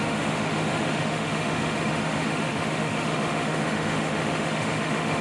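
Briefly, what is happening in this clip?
Yanmar diesel generator engine running steadily at constant speed, a loud, unchanging drone.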